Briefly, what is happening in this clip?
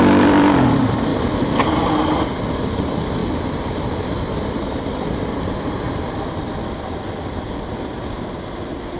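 Husqvarna SM510R supermoto's single-cylinder engine running hard under throttle.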